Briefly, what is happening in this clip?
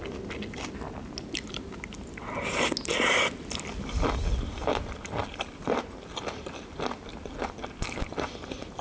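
Close-miked eating sounds: noodles and snow fungus being bitten and chewed, with many wet clicks and crunches.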